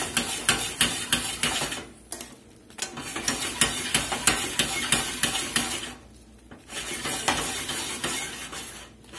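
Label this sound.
skillet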